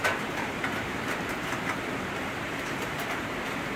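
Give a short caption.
A steady, even rushing noise with scattered faint clicks.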